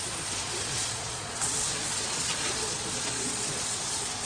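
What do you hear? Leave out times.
Pupusas sizzling on a hot flat-top griddle, with short scrapes and taps of a metal spatula on the plate as they are pressed and turned.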